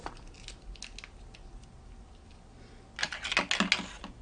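Light plastic clicks and taps from a small toy race car and its snap-together parts being handled on a tabletop, with a busier flurry of clicking and rattling about three seconds in.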